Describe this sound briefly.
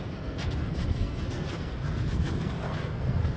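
Wind buffeting the microphone over a wash of sea, with repeated scuffs and knocks of hands and feet on rock while climbing down a rope.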